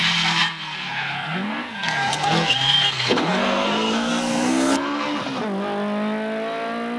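BMW 3 Series rally car engine revving hard through bends, its pitch dropping and climbing again several times as the driver brakes, shifts and accelerates. A brief tyre squeal comes near the middle.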